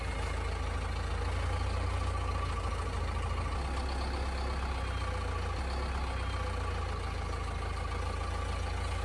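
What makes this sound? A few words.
engine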